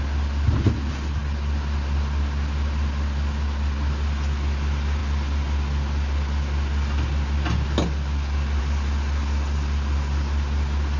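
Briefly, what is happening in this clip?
A steady, loud, low machine hum that never changes.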